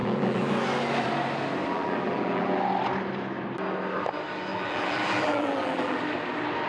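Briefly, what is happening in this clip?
Several GT race cars pass one after another, their engines revving hard through gear changes.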